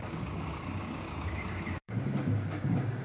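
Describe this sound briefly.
Large diesel farm tractor engine running at low speed as it tows a parade float close by, a steady low hum.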